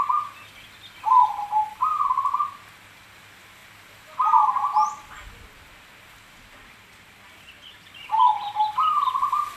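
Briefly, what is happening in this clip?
Zebra dove (perkutut) cooing.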